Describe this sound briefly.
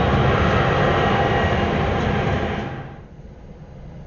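NJ Transit commuter trains passing in a series of short clips: a steady rumble of locomotive engine and wheels on rails.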